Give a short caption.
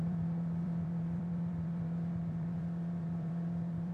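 Outboard motor running steadily with the boat under way.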